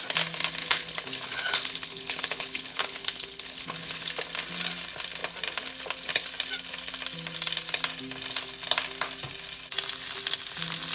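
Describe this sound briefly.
Food frying and sizzling in a hot metal pan as it is stirred, with frequent clicks and scrapes of the utensil.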